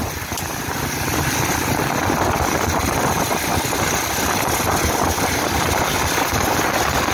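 Small motorcycle's engine running steadily while riding along a paved road.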